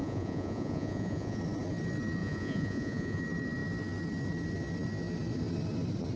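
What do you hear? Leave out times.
Helicopter engine and rotor noise heard from inside the cabin in flight.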